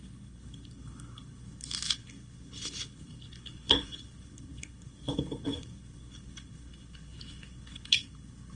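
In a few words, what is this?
cutlery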